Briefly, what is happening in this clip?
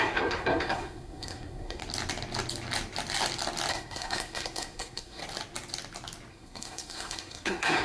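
Thin clear plastic bag crinkling and crackling as it is handled and worked open by hand, in irregular small crackles.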